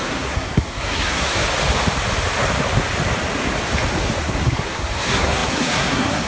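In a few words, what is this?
ocean waves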